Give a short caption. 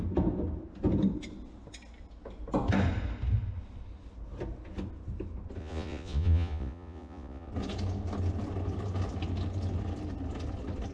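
Knocks and clunks at a backed-up kitchen sink.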